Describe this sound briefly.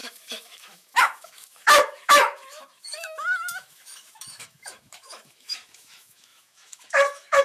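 A dog barking over and over at a bird out of reach overhead, in runs of quick, loud barks broken by short pauses.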